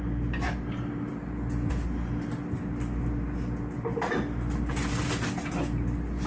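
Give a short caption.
Metal tongs and chopsticks clinking against a wok and ceramic bowls while noodle soup is served.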